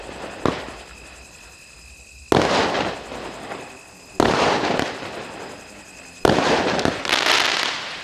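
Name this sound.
firework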